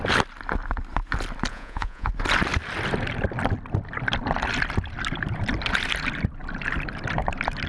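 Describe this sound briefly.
Whitewater kayak paddled into a river rapid, heard from on board.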